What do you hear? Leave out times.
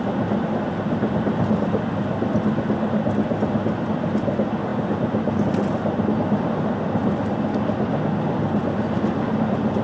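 Steady road and engine noise of a car being driven, with a low hum under an even rush of tyre noise.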